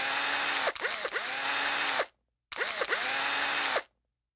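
Fishing reel drag buzzing as line is pulled off by a hooked fish, in two stretches, the second shorter, each cut off suddenly.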